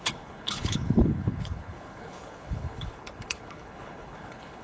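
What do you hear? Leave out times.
Light metallic clicks, clinks and knocks as the front brake caliper and pads of a VW Golf Mk5 are handled and fitted, with a few low thumps and brief rustles between them.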